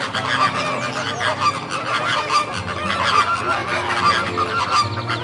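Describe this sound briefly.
A flock of flamingos calling: a dense, continuous chorus of short goose-like honks overlapping one another.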